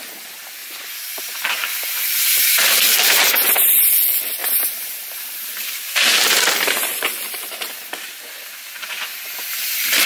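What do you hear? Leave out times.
Mountain bikes passing close by one after another on a loose dirt trail: knobby tyres rolling and skidding through the dirt, with a few sharp knocks.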